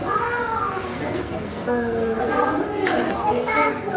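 A young child's high-pitched voice, hesitant and drawn out, with an "um" about two seconds in.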